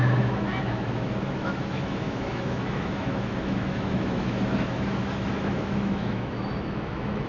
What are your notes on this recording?
Recording in a common space of shoppers, there are still buses, much fewer people walking in the space, and essential shops closing for the evening. This is five days after the new Lockdown 2 in Belfast started.